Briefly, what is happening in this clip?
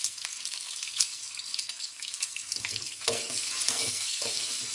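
Eggs sizzling in hot oil in a metal kadai, with a metal spatula repeatedly scraping and tapping against the pan as the eggs are broken up and stirred.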